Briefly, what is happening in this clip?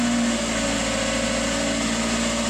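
2016 Toyota Corolla LE's 2ZR-FE 1.8-litre four-cylinder engine heard at its factory exhaust tailpipe, running at held, raised revs during a slow rev toward redline.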